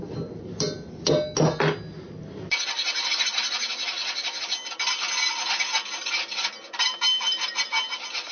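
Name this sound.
steel grate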